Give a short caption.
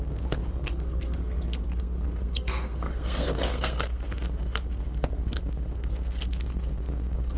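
Close-miked biting and chewing of small crabs in spicy chili sauce: the shells crunch and crack in many short, sharp snaps.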